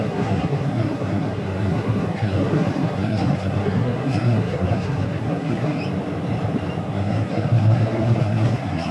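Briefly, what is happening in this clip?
Steady low rumble heard on the deck of the car ferry Jumbo Ferry Aoi at sea: the drone of its engines and its passage through the water, rising and falling a little in loudness.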